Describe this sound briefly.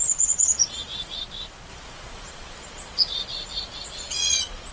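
Small songbirds calling.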